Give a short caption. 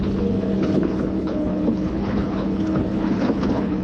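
Tigercat T234B knuckleboom loader's diesel engine running steadily while the boom and grapple work, with a few sharp clanks scattered through as the grapple handles logs.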